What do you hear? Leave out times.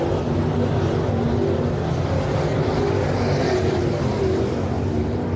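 A pack of dirt late model race cars running sealed Chevrolet 604 small-block V8 crate engines, racing around a dirt oval; several engines overlap, their pitch rising and falling as the cars come off and into the turns.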